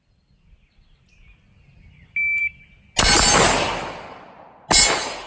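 A shot timer beeps once, then two gunshots follow less than two seconds apart, each trailing off in a long echo: a rifle-to-pistol transition drill with an SR-15 carbine and a Glock 19.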